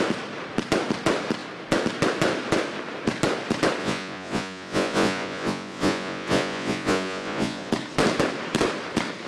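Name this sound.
firework cake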